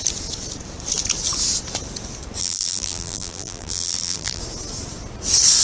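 European otter snuffling right at a camera trap's microphone: three short, loud, breathy huffs about a second and a half apart, after a few small clicks and rustles in the first second or so.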